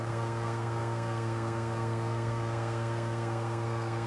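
Long-tail boat's engine running loud and steady at cruising speed, its pitch holding constant.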